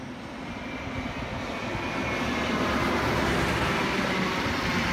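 Endeavour diesel railcar set approaching and passing close by, its engine and wheels on the rails growing louder over the first three seconds, then holding steady.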